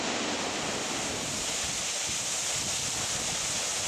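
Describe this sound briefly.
Waterfall: a steady, loud rush of falling water.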